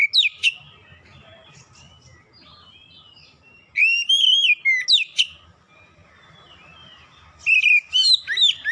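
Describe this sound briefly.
Caged oriental magpie-robin singing.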